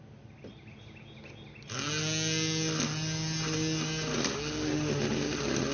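Gas string trimmer's small engine starting up about two seconds in and running, its pitch dipping and rising several times as the throttle is worked.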